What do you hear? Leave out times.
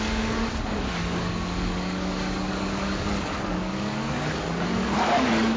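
Several small sports cars' engines revving hard at speed, the pitch climbing and dropping back again and again with gear changes, with cars sweeping past close by several times.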